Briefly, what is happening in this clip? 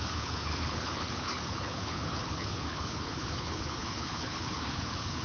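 NS-93 rubber-tyred metro train running through a tunnel, heard from inside the car: a steady, loud rumble and rush of running gear with a low hum underneath.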